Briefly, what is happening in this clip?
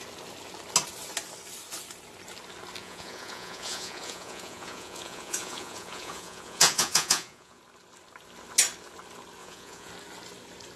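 Pot of vegetables and chicken in broth boiling hard on a gas burner, while a metal spoon stirs it and clinks against the stainless steel pot.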